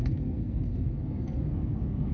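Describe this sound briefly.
Steady low rumble inside the cabin of an Airbus A321neo in flight: engine and airflow noise.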